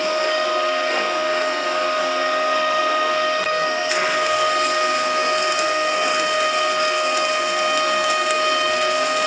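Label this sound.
welding arc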